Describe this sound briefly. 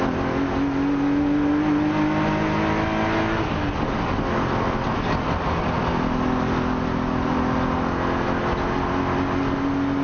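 BMW E36 race car's M52B25 2.5-litre straight-six under full throttle, heard from inside the stripped cabin.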